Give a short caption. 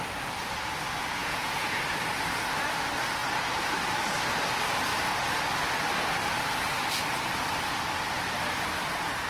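A large pack of road-racing bicycles sweeping past.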